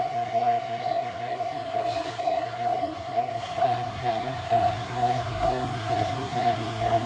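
Level crossing alarm bell ringing in an even, steady rhythm of about two strikes a second. Under it a diesel railcar's engine runs, growing louder and rising in pitch during the second half as the railcar pulls away.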